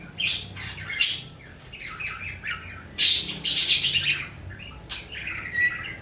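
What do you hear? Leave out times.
Budgerigar warbling at length.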